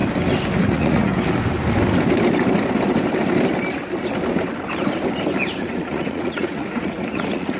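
Wheels of a pushed basket trolley rolling over a gravel driveway: a steady, rough, grinding noise.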